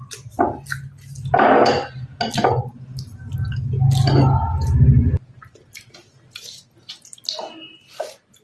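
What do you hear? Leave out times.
A person chewing a mouthful of food close to the microphone, with many short wet smacks and squelching mouth sounds.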